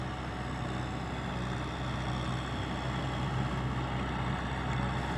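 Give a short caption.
Kubota M6040 tractor's diesel engine running steadily under load while the tractor tills a flooded rice paddy.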